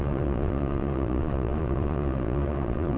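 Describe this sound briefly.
Steady, loud in-flight drone inside a KC-135 Stratotanker's boom operator's pod: jet engine and rushing airflow noise with a constant hum, unchanging throughout.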